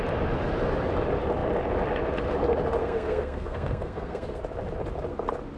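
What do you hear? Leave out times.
Onewheel electric board ridden over asphalt.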